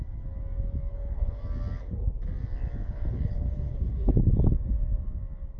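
Wind buffeting the microphone in uneven low gusts. A faint steady hum sits underneath for the first couple of seconds.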